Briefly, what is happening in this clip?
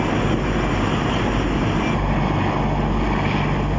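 Steady engine rumble with a low hum over outdoor noise.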